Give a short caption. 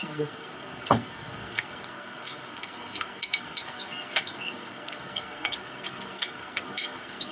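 Tableware clinking and scraping as people eat by hand and with a spoon from ceramic plates and bowls: scattered light clicks.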